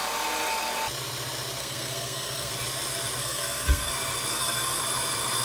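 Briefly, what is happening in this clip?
Abrasive cut-off wheels cutting steel.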